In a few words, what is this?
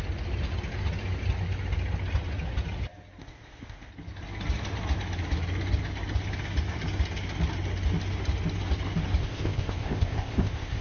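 tractor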